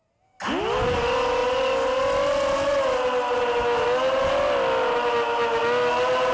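FPV quadcopter's motors and propellers, recorded by its onboard camera: a steady high whine of several close tones. After a short gap of silence the pitch rises quickly as the motors spin up for takeoff, then wavers slightly as it flies.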